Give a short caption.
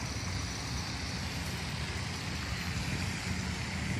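Steady outdoor background noise: a low, flickering rumble with an even hiss over it.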